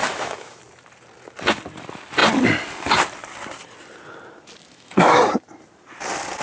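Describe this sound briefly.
Scattered knocks and clicks as someone shifts about on attic joists.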